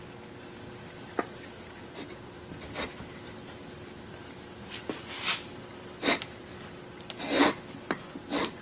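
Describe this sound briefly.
Cast-iron electric motor housing being handled and fitted back together: light scraping and rubbing with short metallic clicks and knocks. There are a couple of isolated clicks early on.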